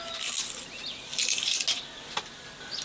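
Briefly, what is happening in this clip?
Hens clucking and small birds chirping now and then, over a scatter of short sharp clicks and scrapes.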